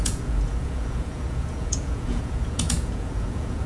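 Computer mouse clicks over near-silent room tone: two clicks, one at the start and one just before three seconds in, each a quick pair of ticks.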